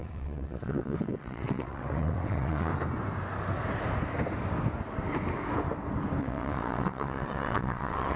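Diesel freight locomotives running and rolling slowly through a rail yard: steady engine rumble and wheel noise, with short steady tones about two seconds in. A few sharp knocks come near the end.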